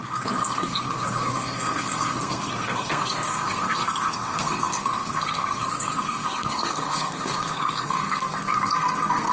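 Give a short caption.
A cat urinating into toilet bowl water.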